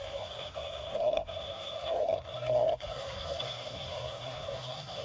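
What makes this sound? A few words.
RC bulldozer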